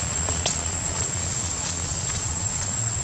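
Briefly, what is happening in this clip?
Steady outdoor ambience: a constant high-pitched insect drone over a low rumble, with a few faint clicks and crackles.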